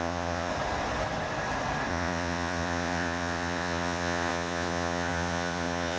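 Scania truck's diesel engine running steadily as the tractor unit pulls a curtainsider semi-trailer at low speed, with a faint steady high tone over the engine noise.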